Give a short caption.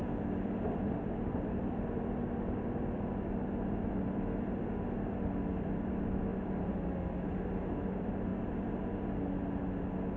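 Komatsu PC200-6 excavator's diesel engine running steadily.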